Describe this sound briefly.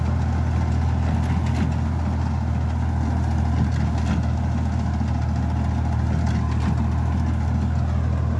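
Diesel tractor engine running steadily under load as it drives a front-mounted BCS reaper binder cutting standing wheat, with a faint clatter of the reaper's machinery over the engine hum.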